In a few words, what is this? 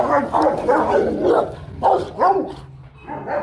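dog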